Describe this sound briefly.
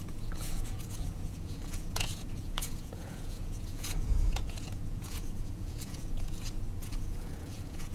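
A stack of Upper Deck baseball cards being leafed through by hand: card stock sliding and flicking over card.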